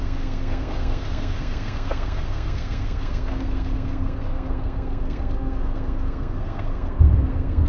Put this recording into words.
place revisited on a winter Friday evening. No sounds from coal freighters shunting, but the busy concrete factory, (SD702, MHK8020 AB)